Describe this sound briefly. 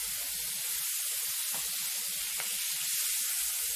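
Fish pieces sizzling as they shallow-fry in hot oil in a non-stick frying pan: a steady hiss. Now and then there are short clicks and scrapes of a metal spatula and fork turning the pieces.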